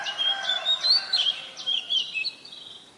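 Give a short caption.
Oriental magpie-robin singing: repeated phrases of clear, quick whistled notes that slide up and down, with short pauses between phrases.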